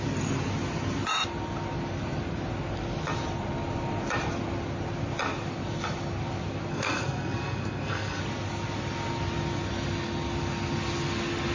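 Kitchenware clinking on a metal tray while sesame seeds are poured and a roll is coated: five sharp clinks, the loudest about a second in, over a steady low hum.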